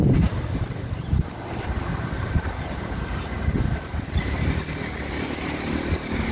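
Outdoor street ambience picked up by a handheld camera: a low rumble of wind on the microphone with faint passing traffic. There is a loud bump in the first half-second and a few short knocks from handling the camera.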